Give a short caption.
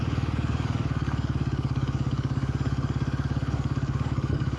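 Motorcycle engine running steadily while riding, a constant low drone.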